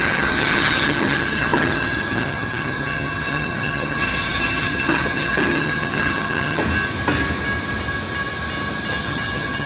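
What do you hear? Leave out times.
Freight train cars rolling past close by, a steady rumble with wheels clicking over rail joints.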